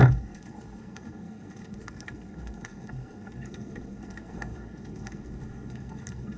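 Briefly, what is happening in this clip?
Underwater ambience heard through a spearfishing camera: a steady fine crackle of tiny ticks over a low rumble.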